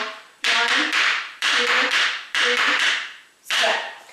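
Tap shoes' metal taps striking a wooden dance board: clusters of quick, sharp clicks, one group about every second, each ringing briefly on the board.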